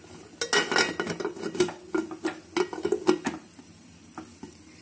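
Aluminium pressure cooker lid being fitted and twisted shut: a run of metal clinks and scrapes, the loudest knock about three seconds in, then quieter.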